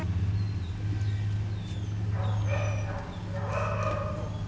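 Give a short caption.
Young puppies crying and whining in several short, high-pitched squeals, over a steady low hum.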